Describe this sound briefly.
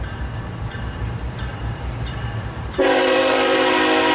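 Air horn of a CSX diesel freight locomotive sounding for grade crossings as the train approaches. There are three blasts, each several pitches sounded together.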